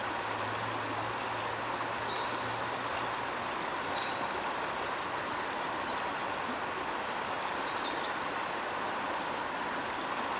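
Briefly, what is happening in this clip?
Shallow river water running over rocks: a steady, faint rushing, with a few short high chirps scattered through it.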